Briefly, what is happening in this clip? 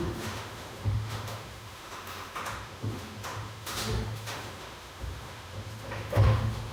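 Wooden honey frames clunking and knocking against a stainless steel Maxant radial honey extractor as they are handled in and out of its basket, in a handful of irregular knocks.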